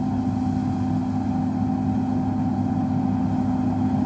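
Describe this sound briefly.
John Deere S690i rotary combine harvesting barley, its diesel engine and threshing machinery running steadily under load with a constant hum. It grows slightly louder as the machine comes closer.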